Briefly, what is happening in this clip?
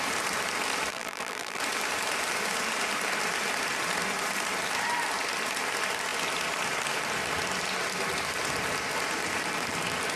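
Steady audience applause.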